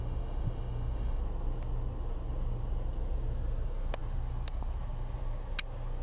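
Amtrak passenger train running, heard from inside the coach as a steady low rumble, with a few sharp clicks about three and a half to five and a half seconds in.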